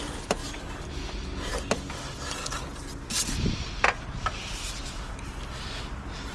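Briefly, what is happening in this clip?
Scattered sharp clicks and knocks, a handful of them louder, over a steady low rumble.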